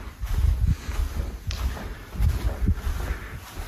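Soft footsteps walking across a carpeted floor: a few dull, low thuds, with one sharp light click about halfway through.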